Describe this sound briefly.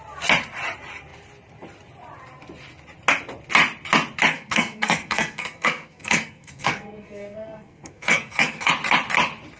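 Cleaver chopping shallots on a cutting board.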